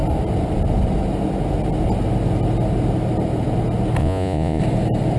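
A vehicle engine idling: a steady low rumble with a low hum that settles in about halfway through.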